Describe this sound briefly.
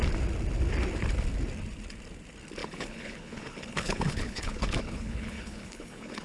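Haibike electric mountain bike riding fast down a dirt singletrack: wind buffeting the microphone and tyres rolling over loose dirt and rocks, with scattered rattling knocks from bumps.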